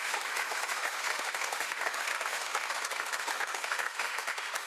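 Concert audience applauding steadily, a dense patter of many hands clapping.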